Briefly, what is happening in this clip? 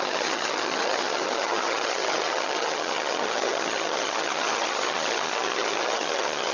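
Two Westland Sea King helicopters flying a low pass: the steady thrum of their main rotors and the whine of their twin turboshaft engines, loud throughout.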